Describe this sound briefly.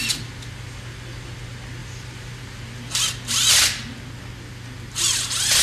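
Bosch cordless drill driving screws into a plastic tool housing in about five short bursts, each run of the motor rising in pitch as it spins up.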